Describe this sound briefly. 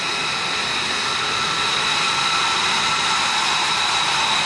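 Twin turbofan engines of an F-22 Raptor running at ground idle.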